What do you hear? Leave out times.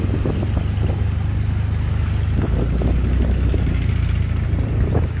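Motorcycle engine running steadily while riding along a street, heard from on the bike.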